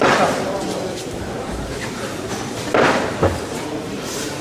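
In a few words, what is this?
boxing bell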